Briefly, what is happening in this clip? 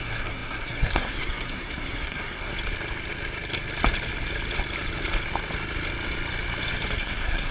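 Dirt bike engine running as the bike rides along a rough dirt road, with scattered sharp clattering knocks.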